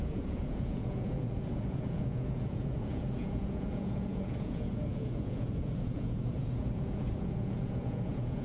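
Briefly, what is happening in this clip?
A 1914 electric tram running along street track, heard from the driver's cab. There is a steady low rumble of wheels on rail, and a whine that slowly rises and falls in pitch as the tram speeds up and slows.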